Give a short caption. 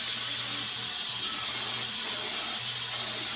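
Floor-standing bandsaw running and cutting a curve through a wide hardwood panel on a circle-cutting jig: a steady motor hum under a hissing blade.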